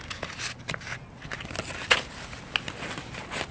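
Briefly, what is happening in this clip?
A calico cat chewing and crunching food off the ground: irregular crisp crunches and clicks, with a few louder snaps.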